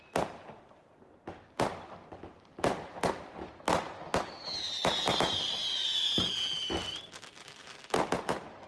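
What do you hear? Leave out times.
New Year's fireworks: a rapid, irregular barrage of loud rocket and firecracker bangs, often several close together.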